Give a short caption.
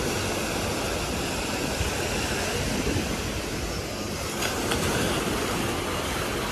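Ocean surf breaking and washing up a sandy beach, a steady rush of water.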